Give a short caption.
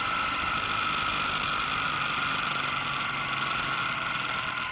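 Motorcycle riding at speed: engine running under a broad rush of wind noise with a steady high whine.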